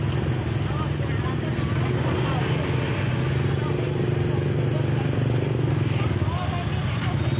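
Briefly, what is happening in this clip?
Busy market street ambience: a steady low rumble of traffic under people talking.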